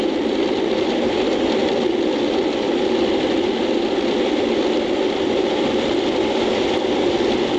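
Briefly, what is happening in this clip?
Steady rushing roar of wind buffeting a helmet-mounted camera, mixed with the hum of urethane wheels rolling on asphalt, as a classic luge (buttboard) runs fast down a straight road.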